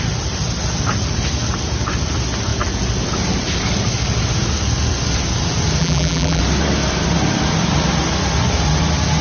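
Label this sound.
simmering broth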